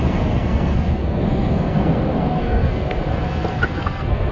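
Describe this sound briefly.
Steady wind rumble on the microphone and road noise from an SUV towing a kayak trailer, picked up from outside the car.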